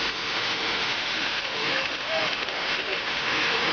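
Model freight train rolling along the layout's track: a steady hiss-like rolling noise of metal wheels on rails.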